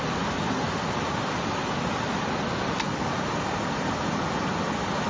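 Steady rushing of a waterfall and river water. A single sharp click sounds about three seconds in.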